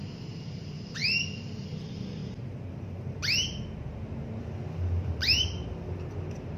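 Female domestic canary giving three calls, about two seconds apart, each a short whistle sweeping quickly upward in pitch. This is the call a hen canary uses to call a male.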